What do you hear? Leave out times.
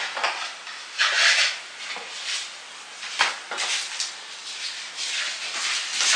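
Kitchenware being handled and put away: a string of short, irregular knocks, clatters and scrapes.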